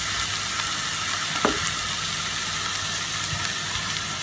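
Onion-and-tomato masala frying in a nonstick pan, a steady high sizzle, with spice powders cooking until their raw smell goes. A light tap sounds about one and a half seconds in.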